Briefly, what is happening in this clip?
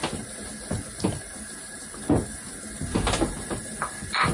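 Scattered light clinks and knocks of small vessels and utensils being handled on a workbench.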